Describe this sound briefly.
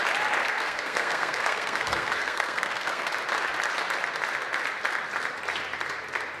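Audience applauding: a dense patter of clapping that starts abruptly and holds steady.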